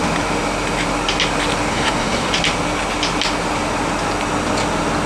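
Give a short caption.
Small scissors snipping open a leathery ball python egg.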